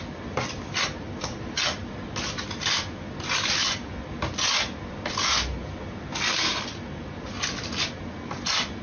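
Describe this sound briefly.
Putty knife spreading wall putty onto a plaster wall.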